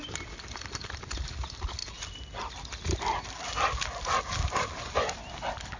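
Paws and footsteps rustling and crackling through dry grass and twigs as a Rottweiler walks, with a person following on foot; short, irregular crackles throughout.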